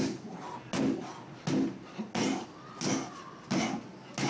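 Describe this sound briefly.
Rapid series of hand strikes landing on a freestanding rubber-torso training dummy.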